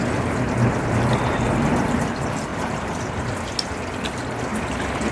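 Garden water fountain trickling steadily.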